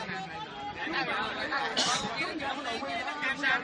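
Several people talking at once close by, overlapping chatter that runs without a break, with a brief hiss about halfway through.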